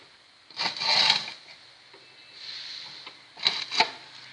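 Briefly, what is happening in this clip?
Handling noise around an aluminium pot and lid: irregular knocks, clicks and scraping rubs.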